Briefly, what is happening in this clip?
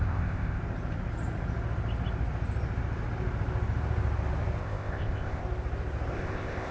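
Indian Railways WAP-7 electric locomotive and its passenger train approaching, a low rumble that grows steadily louder.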